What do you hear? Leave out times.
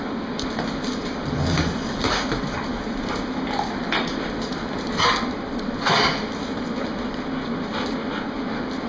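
Dogs playing on a tile floor, with scattered clicks over a steady low hum.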